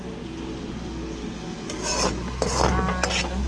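A metal spoon stirring and scraping minced garlic in hot olive oil in a wok, with irregular scrapes against the pan over a steady low hum.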